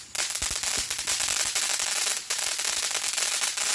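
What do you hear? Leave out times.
Ground fountain firework.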